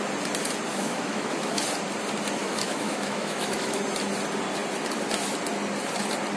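Newspaper being folded and pulled open by hand, giving a few short crinkles and crackles over a steady background hiss and low hum.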